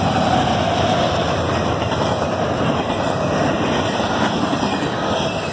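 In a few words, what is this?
freight train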